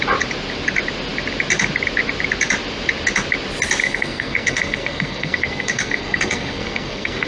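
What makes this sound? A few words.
keyboard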